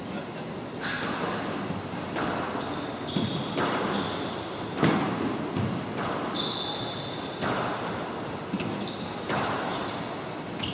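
Squash rally: the ball smacks off rackets and the court walls every half second to a second, with short high squeaks from court shoes on the wooden floor between the hits.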